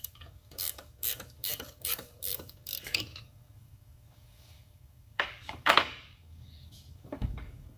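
Ratchet wrench clicking steadily, about two to three clicks a second, as the valve spring compressor's screw is turned on the cylinder head. Then a sharp metallic clatter as the steel compressor is handled, a dull thump, and a small click near the end.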